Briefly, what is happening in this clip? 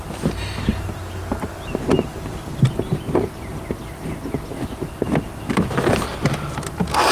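Scattered clicks and knocks of a bass boat seat and its mounting hardware being handled.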